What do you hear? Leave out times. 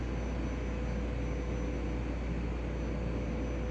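A steady mechanical drone with a low hum and a faint, slightly wavering whine in it.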